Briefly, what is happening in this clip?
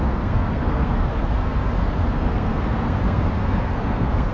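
Steady city street ambience dominated by the continuous hum of road traffic, an even, unbroken noise with no distinct events standing out.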